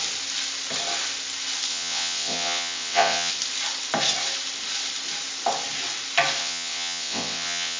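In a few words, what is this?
stir-frying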